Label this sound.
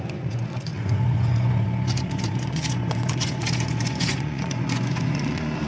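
engine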